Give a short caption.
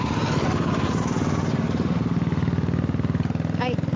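Motorcycle engine of a motorized tricycle running close by with a fast, even putter.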